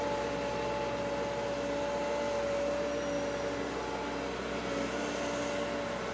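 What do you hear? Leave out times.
Multirotor camera drone's motors and propellers whining steadily: a constant hum with a fixed pitch over rushing air noise.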